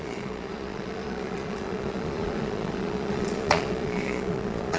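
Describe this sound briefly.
Thick cake batter being spooned into a paper panettone mold.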